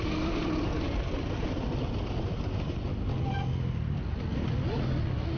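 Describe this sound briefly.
Electric dirt bike's QS138 brushless motor with built-in gear reduction whining under a heavy, steady rush of noise while riding.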